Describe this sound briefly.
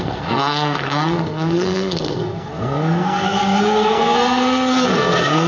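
Drift car's engine revving in repeated rising sweeps, the pitch dropping off sharply between them, with the tyres squealing as the car slides sideways.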